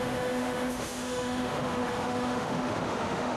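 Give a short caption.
Loud, steady noise of an underground U-Bahn station, with a Berlin U-Bahn train standing at the platform.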